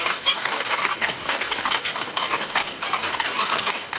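Horse-drawn wagon loaded with metal beer kegs clattering along the street: a dense, irregular run of sharp clacks and knocks from the horse's hooves and the wagon.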